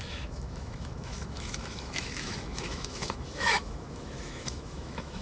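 A fillet knife scraping along a plastic cutting board as the skin is cut from a black-bellied rosefish fillet, with a short squeak a little under three and a half seconds in, over a steady low rumble.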